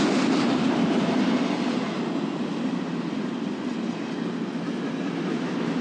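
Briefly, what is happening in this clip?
Freight cars of a BNSF intermodal train rolling past, steel wheels clicking over the rail joints, with a steady rumble that swells louder a few times.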